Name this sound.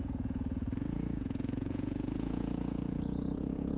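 motocross bike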